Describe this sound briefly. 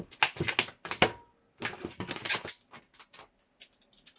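Long latex twisting balloon being tied off and handled.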